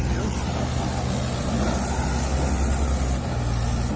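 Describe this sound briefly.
Tractor's diesel engine running steadily under load as it hauls a trailer of wooden poles, growing gradually fainter as it moves away.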